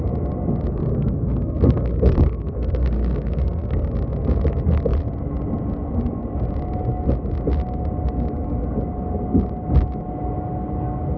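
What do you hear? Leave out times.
Fukui Railway F1000 'FUKURAM' low-floor tram running on street track, heard from inside the car.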